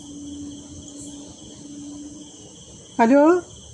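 Crickets chirping steadily in the background, a continuous high trill. About three seconds in a man says "hello" into a mobile phone.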